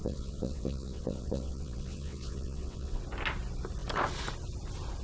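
Dry-erase marker tapping and scratching on a whiteboard in a quick series of short strokes, followed by two louder scuffing sounds about three and four seconds in, over a steady low room hum.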